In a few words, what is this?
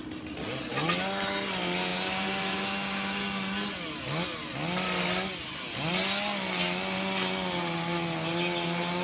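chainsaw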